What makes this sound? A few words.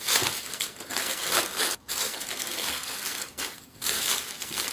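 packaging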